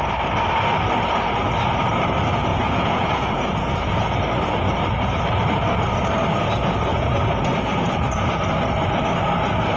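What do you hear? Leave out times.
Manila LRT Line 1 light-rail train running along its elevated track, heard from inside the carriage.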